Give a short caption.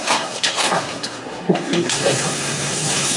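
Sharp metallic clinks and knocks, several in quick runs, from clamps and tools being worked on a metal jig that holds bent wooden net frames. Voices can be heard in the background.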